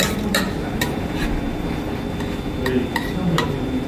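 Scattered light clicks and clinks of dishes on a stainless-steel kitchen counter, about half a dozen separate ticks, the loudest less than half a second in.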